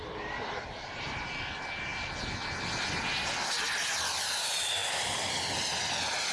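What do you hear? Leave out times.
Radio-controlled turbine jets flying passes overhead: a continuous jet whine with a rush of air.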